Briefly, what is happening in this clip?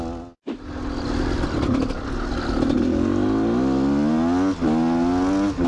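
2005 Gas Gas EC 250 two-stroke enduro engine under way, revving up and down, its pitch climbing again and again as it accelerates through the gears.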